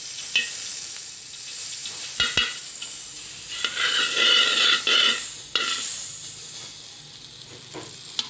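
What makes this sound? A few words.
frying butter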